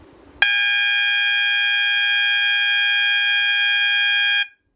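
Fire alarm horn strobe sounding one steady, loud tone for about four seconds, starting suddenly and cutting off sharply. It is the control panel's walk test signal that the Zone 2 pull station has been activated.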